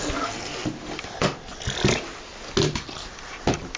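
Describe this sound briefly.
A toddler making wordless vocal sounds, with several sharp knocks and rustling as he handles nappies on the shelves of a wooden changing table.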